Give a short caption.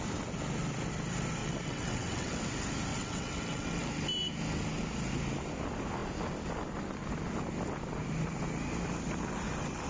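Motorbike riding through busy city traffic: steady engine and road noise from the bike and the vehicles around it, with a vehicle horn sounding now and then.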